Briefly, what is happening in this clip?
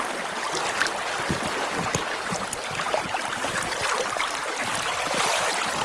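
Steady rush of flowing river water rippling past.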